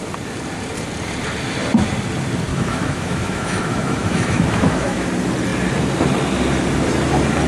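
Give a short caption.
Sky Trail gondola lift running: the cable and passing cars on the sheave wheels make a steady mechanical hum that grows louder throughout.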